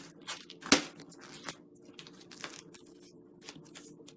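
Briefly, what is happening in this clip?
Plastic shrink wrap being torn and peeled off a cardboard box: irregular crinkling and crackling with sharp snaps.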